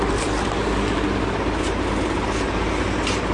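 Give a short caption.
Plastic-wrapped suit packs crinkling and clicking in short scattered bursts as they are handled, over a steady low background hum.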